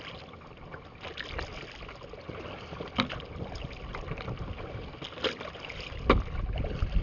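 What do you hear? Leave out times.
Kayak paddling.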